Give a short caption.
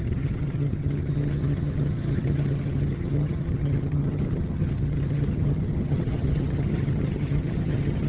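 Honda NC700X motorcycle engine running while riding at road speed, largely buried under a steady, heavy low wind rumble on the camera microphone.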